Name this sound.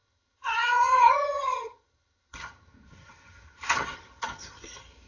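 cat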